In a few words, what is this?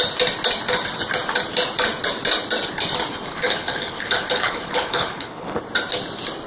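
fork in bowl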